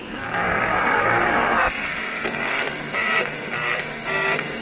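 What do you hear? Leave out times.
Amateur radio receiver audio.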